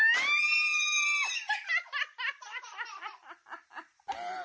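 A toddler's long, high-pitched excited squeal, then a run of quick giggling laughter.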